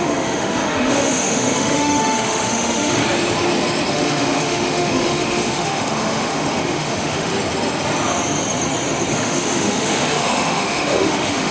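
Battery-powered ride-on toy car driving over a marble floor: its electric motors whining and hard plastic wheels rolling, a steady, unbroken noise.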